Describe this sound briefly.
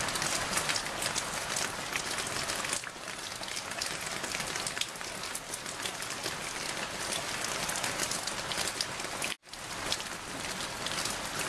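Steady rain falling, an even dense hiss dotted with many separate drop hits.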